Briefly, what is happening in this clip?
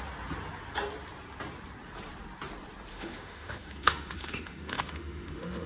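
Footsteps climbing a staircase with bag and umbrella handling noise and a few scattered light knocks.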